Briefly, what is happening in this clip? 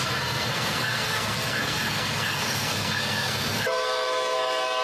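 CSX diesel locomotive air horn blowing the grade-crossing signal: two long blasts, one short one.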